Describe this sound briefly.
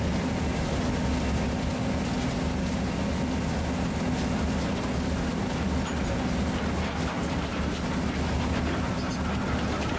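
CRS mobile flip-flow screening plant running: a steady machine drone with a low hum, and the hiss of screened fines pouring off the discharge conveyor onto the stockpile.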